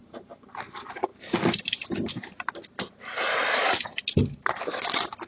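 Plastic shrink wrap on a trading-card box being opened and handled: crinkling rustles and clicks, with a brief steady hiss a little over halfway through, as of the film being slit or torn.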